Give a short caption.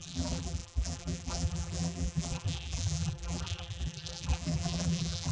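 Scissors snipping through cloth in a run of short, irregular cuts, with rustling of the fabric.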